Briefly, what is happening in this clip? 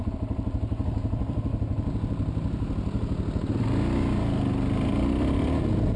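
Dirt bike engine running hard, heard from on the bike. The revs rise and fall repeatedly as the rider works the throttle and gears, with a few sharp knocks from the bike over the rough trail.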